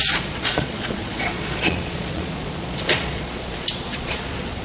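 A few faint, scattered knocks and rustles of small wooden pieces and paper being handled on a workbench, the loudest about a quarter second in, over a faint steady hum.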